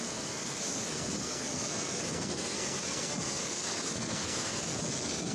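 Heavy cyclone rain pouring and strong wind gusting through palm trees: a dense, steady hiss of rain with low gusts swelling now and then and slowly building.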